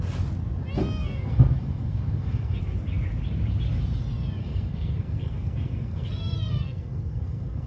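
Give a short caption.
A hungry kitten crying, with three clear meows that each rise and fall in pitch and fainter mews between them.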